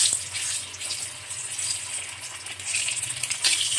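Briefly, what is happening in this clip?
Whole boiled eggs sizzling in a little hot mustard oil in a kadai, a steady frying hiss. A steel ladle scrapes and knocks against the pan a few times as the eggs are scooped out.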